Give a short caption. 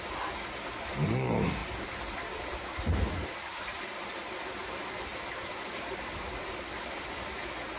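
Steady splashing of water falling from a backyard pool's rock waterfall into the pool.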